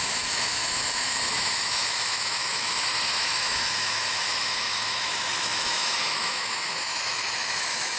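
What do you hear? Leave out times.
Wagner Flexio 890 HVLP paint sprayer running steadily while spraying stain onto fence boards. Its turbine gives a constant whine under a high rush of air from the spray gun, and the hiss swells and fades as the gun sweeps back and forth.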